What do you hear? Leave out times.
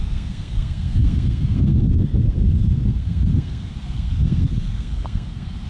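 Wind buffeting the microphone.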